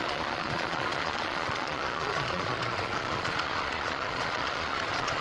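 Model freight train boxcars rolling along the track in a steady rumble, with faint irregular clicks from the wheels.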